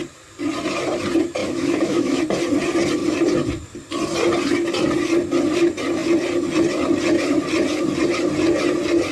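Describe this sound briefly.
Metal spoon stirring and scraping a thick curd-and-spice gravy in a metal pot as it fries and sizzles, in quick steady strokes for most of the clip.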